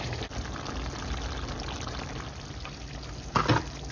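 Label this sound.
frying food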